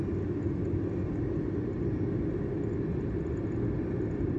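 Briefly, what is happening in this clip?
Steady road and engine noise inside a car's cabin while driving along a highway at speed, a constant low drone.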